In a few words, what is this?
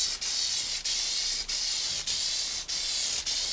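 spray can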